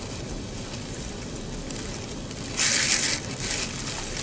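A plastic bag crinkling as it is handled: one short bright rustle about three seconds in, with a couple of fainter rustles after it.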